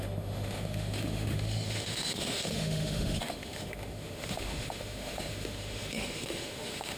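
Footsteps along a dirt path through tall dry grass, with the grass brushing and rustling against legs, clothing and the camera, and scattered light clicks and taps. The rustling is loudest about two and a half seconds in.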